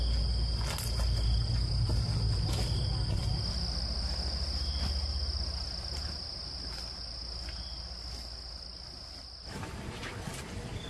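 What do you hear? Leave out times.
Insects calling.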